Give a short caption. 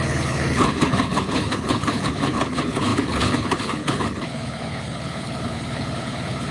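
John Deere tractor's diesel engine runs steadily.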